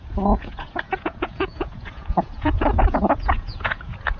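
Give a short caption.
Hens, Buff Orpingtons among them, clucking softly while they peck grain from a feeder trough, with quick irregular pecking clicks throughout.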